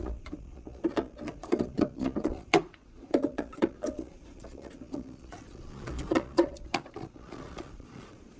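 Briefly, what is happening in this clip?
Irregular metallic clicks, clinks and knocks of a hand tool on a car battery's 10 mm terminal nuts and clamps as the terminals are loosened to disconnect the battery.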